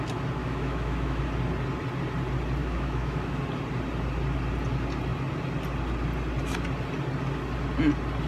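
Steady low hum of a running fan, even in level throughout, with a few faint clicks from eating.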